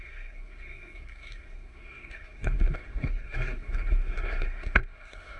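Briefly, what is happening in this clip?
Riding a chairlift: a steady mechanical hum with scattered clicks from the moving lift.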